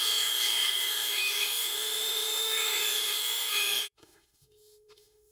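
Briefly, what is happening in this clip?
Handheld rotary tool grinding the inside of a die-cast toy car's metal chassis with a small bit, to free the wheels so the car will roll.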